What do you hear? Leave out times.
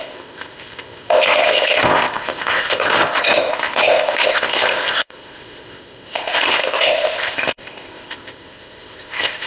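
Frozen-solid tilapia fillets knocking and scraping against each other and the bowl as they are tossed by hand in seasoning: hard clattering in four bouts with short pauses between.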